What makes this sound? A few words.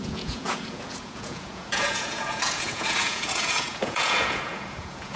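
footsteps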